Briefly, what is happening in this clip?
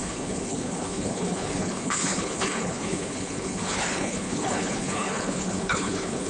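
Scattered sharp clinks of metal utensils and dishes, about seven in all, over a steady kitchen hum.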